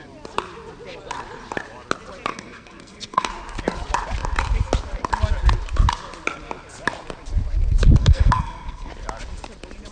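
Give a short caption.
Pickleball paddles hitting a hard plastic ball in a doubles rally: a string of sharp, hollow pocks coming in quick exchanges, with pauses between points. Short bursts of low rumble come in a few times.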